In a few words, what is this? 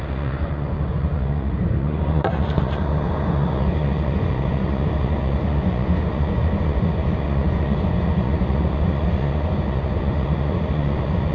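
boat engine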